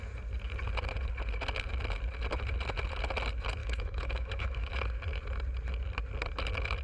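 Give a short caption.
Dirt-track race car's engine running hard, heard from inside the caged cockpit, with deep rumble and frequent clunks and rattles from the car over the rough track. The level dips briefly a few times and comes back up.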